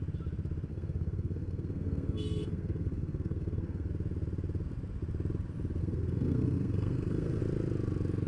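Several motorcycle engines idling close together in stopped traffic, a steady low rumble that swells a little about six and a half seconds in. A short high-pitched beep sounds about two and a half seconds in.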